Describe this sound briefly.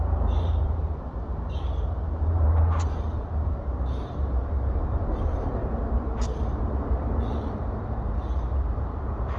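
Steady low mechanical rumble of workshop machinery.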